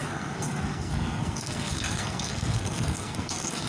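Water poured from a cup into an aluminium pressure cooker onto chopped chayote and chana dal: a quiet, steady trickle and splash of liquid.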